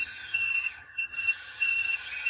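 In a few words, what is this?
RC wheel loader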